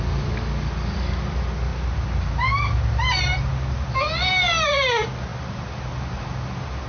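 Basenji dog howling: two short calls, then a longer one that rises and falls in pitch.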